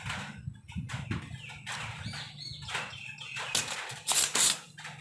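Spring-loaded desoldering pump working on a TV circuit board: a sharp click about four seconds in, then a quick cluster of short noisy snaps as the pump is fired and reset.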